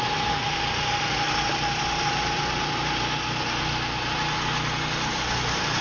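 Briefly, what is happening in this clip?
Go-kart engine running steadily at speed, heard from on board the kart, with a steady whine over the engine hum.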